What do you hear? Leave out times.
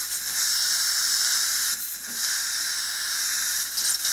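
Surgical suction hissing together with a dental implant handpiece running as it drills the implant site.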